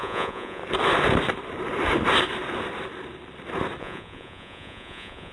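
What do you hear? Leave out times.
Footsteps on a staircase: a sharp click.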